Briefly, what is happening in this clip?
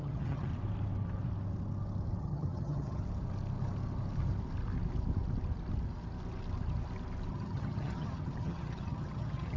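Honda 30 hp four-stroke outboard motor running steadily at slow trolling speed, with water washing along the boat's hull.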